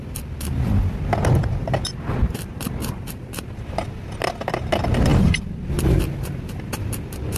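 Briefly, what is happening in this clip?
Stick (arc) welding on the stripped threaded end of a steel shaft, building up metal over the worn threads.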